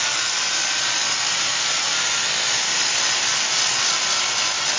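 Handheld electric knife grinder running steadily with its abrasive pressed against a stainless steel plate, grinding the surface clean to bare metal before soldering.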